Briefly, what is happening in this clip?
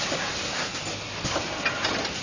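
Square-bottle screen printing machine running: a steady mechanical noise with irregular clicks and knocks.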